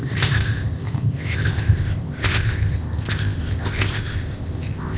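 Baby shaking a handheld plastic toy, giving about five short bursts of shaking and rattling noise roughly a second apart.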